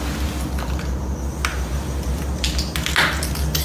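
Scattered faint clicks and scuffs over a low steady rumble, with one sharp click a little after three seconds in.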